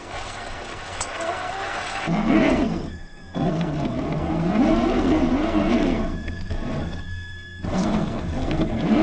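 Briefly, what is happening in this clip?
Traxxas TRX-4 scale crawler's electric motor and geared drivetrain whining close up, the pitch rising and falling with the throttle, with brief stops.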